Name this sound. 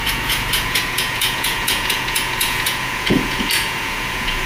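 tricycle handle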